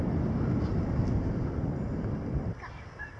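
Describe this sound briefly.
Outdoor wind noise on the microphone with surf, changing abruptly at several edits.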